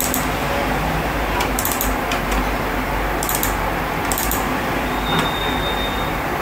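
Computer mouse buttons clicking in short double and triple clicks, about four times, over a low steady hum. A faint high tone sounds for about a second near the end.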